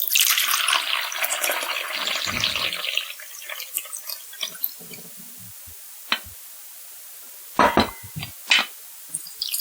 Serving coffee or tea - Bluebird 104-111
Putting cups down. Pouring into cups. At 0:40, taking a sip. At 0:48, chinking cups together to go ‘cheers’.
Original stereo Foley recorded summer 2021 in London and Essex, UK for Bluebird using paired Rode NTG-2 microphones.
Bluebird is a new, original, full-cast mystery/thriller audio drama series. A writer and his student probe the curious history of a remote English village: a burglar shot dead; an unaccountable tragedy on the train tracks; and the remnants of Cold War psychological experiments.
chinking, coffee, cups, pouring, serving, sip, tea